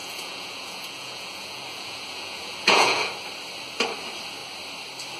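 A plastic mixer-grinder jar knocking once against the rim of an aluminium pressure cooker about halfway through, ringing briefly, then a lighter tap about a second later, while thick blended jackfruit puree is emptied into the cooker.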